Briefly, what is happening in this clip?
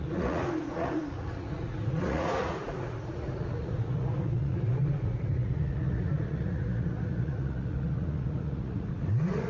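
Koenigsegg Agera RS Naraya's twin-turbo V8 idling with a steady low note, revved in short sharp blips.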